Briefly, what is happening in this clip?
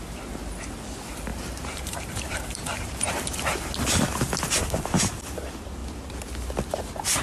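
Dogs moving and playing in deep snow: irregular crunching and scuffling of steps in the snow, with a dog snuffling as it pushes its nose into the snow.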